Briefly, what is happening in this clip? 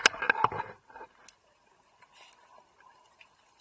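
Scuba diver's regulator breathing underwater.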